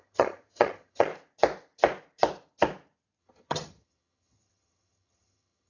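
Kitchen knife chopping peeled watermelon into chunks on a cutting board: eight quick, even strokes, about two and a half a second, then one more after a short pause.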